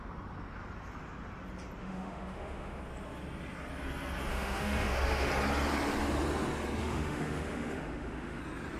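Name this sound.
car traffic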